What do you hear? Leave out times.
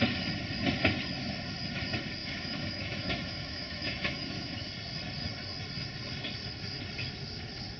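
A train rolling along the track, with wheels clicking over rail joints.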